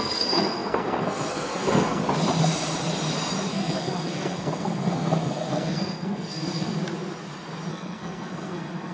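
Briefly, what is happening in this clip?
Stadler GTW railcar running through tight curves, its wheels squealing with high thin tones over the running noise of the train.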